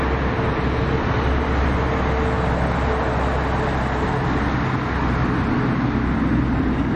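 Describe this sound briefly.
Boeing 777-300ER's GE90 turbofans running as the airliner taxis close by: a loud, steady rush with a low hum and a steady whine.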